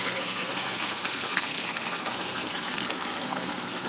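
Steady trickle of water running through a small pump-fed aquaponics setup, water flowing through a homemade swirl filter, with a faint steady hum underneath.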